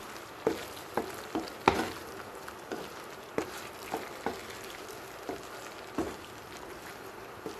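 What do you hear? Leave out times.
Wooden spatula stirring chicken wings and fried potato cubes through chili sauce in a frying pan: irregular knocks and scrapes against the pan over a steady low sizzle.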